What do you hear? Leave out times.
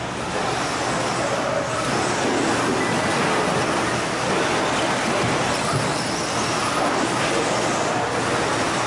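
Electric 2WD short course RC trucks racing on a dirt track: a loud, steady din of many small electric motors and drivetrains whining and tyres churning the dirt, with no break.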